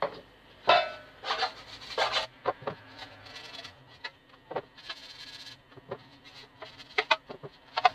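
Scraping and rubbing as margarine is scooped from a plastic tub and spread around the inside of a metal loaf tin to grease it, in short irregular strokes with a few light clicks.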